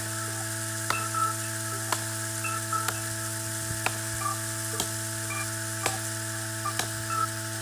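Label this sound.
water spray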